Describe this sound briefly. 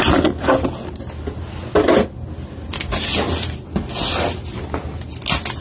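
A cardboard trading-card box is opened and handled with irregular scraping and rustling.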